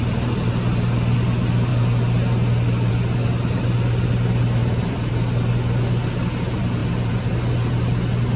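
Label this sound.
airplane engine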